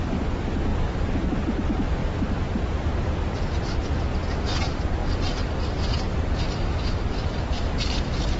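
Pine marten walking over dry dead leaves: a run of short, soft crackling rustles that starts about three and a half seconds in and is loudest near the end, as it passes close by.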